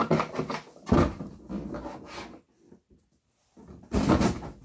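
Knocks and clatter of a toy car being handled, with one loud thump about a second in, a short quiet gap, and another burst of knocking near the end.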